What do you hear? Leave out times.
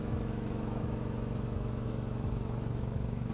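A small engine running steadily at an unchanging pitch, a constant mechanical hum.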